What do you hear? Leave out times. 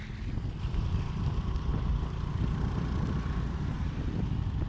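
Engine and road noise of a moving vehicle, heard from on board with the ride going on throughout.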